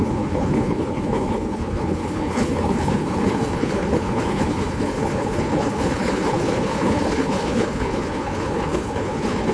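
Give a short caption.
CTA rapid-transit trains running past on steel track, a steady rumble of wheels on rail with clickety-clack from the rail joints.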